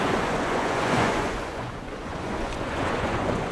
芹壁村, Beigan Township - At the beach
Sound of the waves, At the beach
Zoom H6 +Rode NT4
15 October, 12:12